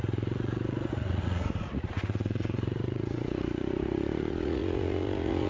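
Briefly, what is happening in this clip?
Dirt bike engine running at low, fairly even revs as the bike is ridden along a narrow grassy trail, its pitch rising and falling slightly.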